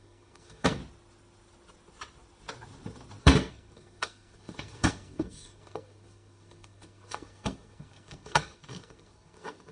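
A flat-blade screwdriver prying at the plastic housing of a Nescafé pod coffee machine: scattered sharp plastic clicks and knocks as the snap clips are worked and the parts are handled, the loudest knock about three seconds in.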